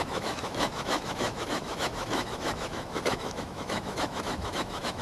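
Condor Woodlaw bushcraft knife shaving thin curls down a wooden stick to make a feather stick. The blade scrapes along the wood in quick repeated strokes, several a second, that thin out near the end.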